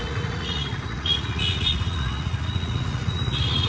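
Busy street traffic: motorcycle and car engines running under a steady low rumble, with short high-pitched tones that come and go, most strongly near the end.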